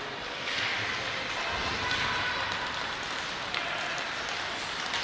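Ice hockey play on the ice: skates scraping and carving, with occasional stick-on-puck clicks, over a steady arena hiss that swells about half a second in.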